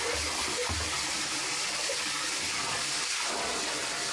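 Water pouring from a hose into a partly filled plastic barrel, a steady rushing hiss.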